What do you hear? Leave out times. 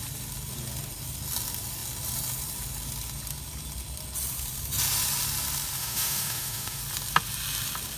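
Beef steaks sizzling in a wire grill basket over hot charcoal, a steady hiss with scattered sharp crackles and pops.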